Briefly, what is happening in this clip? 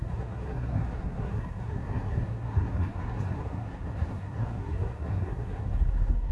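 Cabin noise of a Hyundai Palisade on the move: a steady low rumble of tyres and drivetrain.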